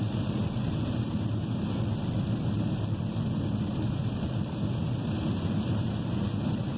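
Steady low rumble inside a Chevrolet car driving through heavy rain, with rain on the body and windscreen and tyres on the wet road.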